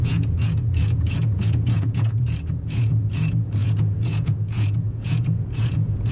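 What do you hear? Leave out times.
Ratchet wrench clicking as the starter mounting bolts on a diesel motorcoach are run in.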